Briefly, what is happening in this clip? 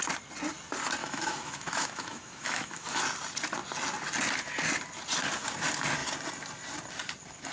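Plastic snack wrappers and nut shells crinkling and rattling in a plastic dustbin as a hand rummages through them, in irregular bursts of crackles and clicks.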